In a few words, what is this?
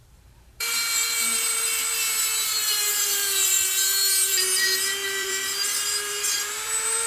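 rotary tool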